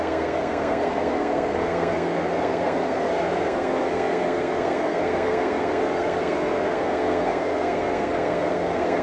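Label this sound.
propeller aircraft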